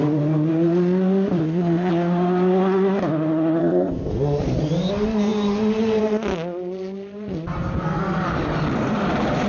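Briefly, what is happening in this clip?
Rally2 cars, a Citroën C3 and a Hyundai i20, driven flat out past at close range. Their turbocharged four-cylinder engines rev up through the gears, the pitch climbing and dropping back at each upshift, with tyre noise on the cobbles.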